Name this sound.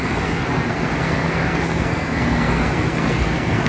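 outdoor ambience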